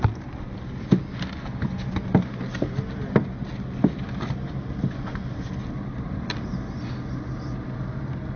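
A steady low motor hum, with several sharp knocks in the first four seconds or so.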